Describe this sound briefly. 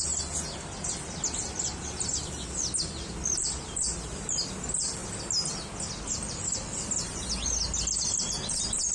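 Caged saffron finches singing: long runs of short, high, rapid chirping notes, broken by brief pauses.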